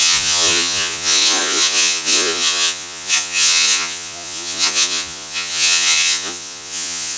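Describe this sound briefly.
Metal skimmer ladle stirring mutton and onions frying in oil in a large metal pot: scraping and clanking against the pot, with several sharp clinks, over the sizzle of the meat. The meat has cooked down to the stage where it fries in its own fat and oil.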